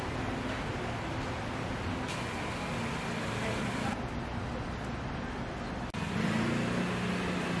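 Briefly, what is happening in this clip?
Street ambience: steady traffic noise with people talking.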